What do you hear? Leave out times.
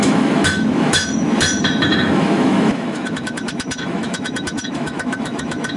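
Hand hammer striking a red-hot steel blade on an anvil: a long run of regular blows, each with a bright metallic ring.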